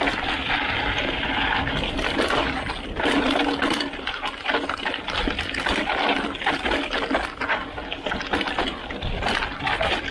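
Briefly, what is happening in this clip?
Specialized Enduro full-suspension mountain bike descending dirt singletrack: tyres rolling over dirt and loose stones, with irregular knocks and rattles from the bike over bumps and a steady rush of noise, as picked up by an action camera.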